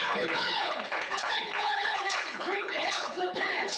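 Hands clapping repeatedly along with a voice coming through a microphone.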